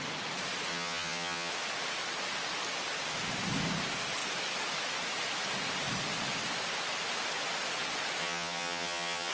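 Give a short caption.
Steady rain, an even hiss of many drops.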